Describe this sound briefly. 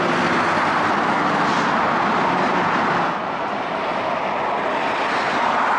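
Heavy trucks passing close by on a highway.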